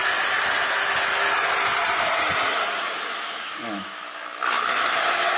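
Corded electric drill running under load as it bores a hole into a fan's neck pivot. It eases off about two seconds in and starts again sharply near the end.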